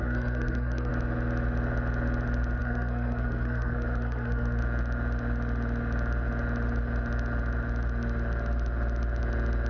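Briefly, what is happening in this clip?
Cozy Mk4's rear-mounted piston engine and pusher propeller droning steadily, heard from inside the cockpit.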